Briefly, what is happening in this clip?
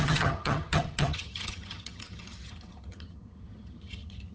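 A plastic zip-top bag of saltine crackers crinkling and crunching as the crackers are crushed by hand.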